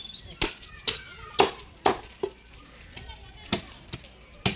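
Knife blade scraping scales off a large catla fish on a wooden log block: sharp scraping strokes, about eight of them, roughly every half second. Voices in the background.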